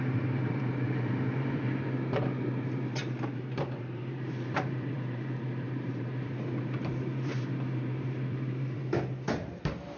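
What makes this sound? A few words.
refrigerator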